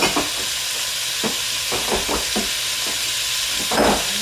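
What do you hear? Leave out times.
Haitian epis seasoning paste frying in extra virgin olive oil in a pot, a steady sizzle that grows louder as the oil heats, with a few sharp pops and ticks scattered through it.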